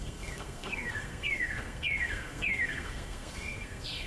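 A bird singing faintly: a run of about five whistled notes, each sliding down in pitch, about half a second apart, followed by broader, rougher downward notes near the end.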